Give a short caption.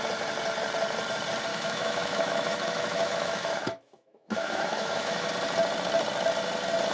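Sewing machine stitching embroidery, the fabric guided by hand.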